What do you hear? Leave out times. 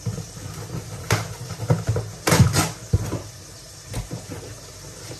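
A parcel being unpacked by hand: irregular rustling, tearing and sharp clicks of packaging. A low steady hum runs underneath.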